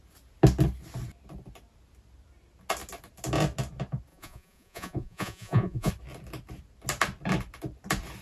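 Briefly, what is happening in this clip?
Hands handling a phone and a folding MagSafe-type tripod stand on a desk: scattered taps, clicks and rustles at irregular intervals as the stand is unfolded and the phone attached and set upright.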